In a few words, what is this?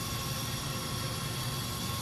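electric winch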